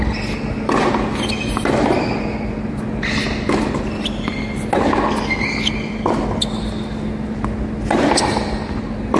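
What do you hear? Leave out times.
Baseline groundstroke rally on a hard tennis court.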